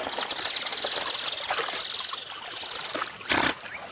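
Water trickling and splashing as giant otters move and feed in the shallows, with one short, louder splash about three and a half seconds in. A high buzz runs through the first two seconds or so.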